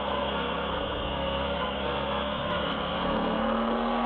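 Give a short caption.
Honda Cub C100's small single-cylinder four-stroke engine running under way through its upswept muffler.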